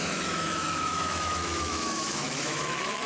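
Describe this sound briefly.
AV-8B Harrier II's Pegasus jet engine holding a hover: steady, loud jet noise.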